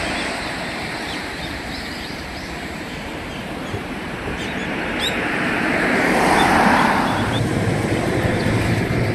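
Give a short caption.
Cars passing by on a road one after another, each swelling and fading away; about four go by.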